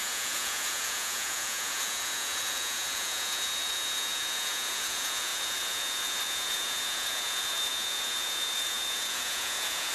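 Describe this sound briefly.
RU-19A-300 turbojet engine running steadily: a loud jet roar with a high compressor whine.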